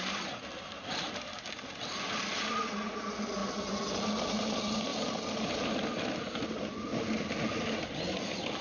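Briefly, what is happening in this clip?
24-volt Power Wheels Jeep running: its small electric drive motors whine steadily, wavering a little in pitch, over the grinding of its hard plastic wheels on asphalt.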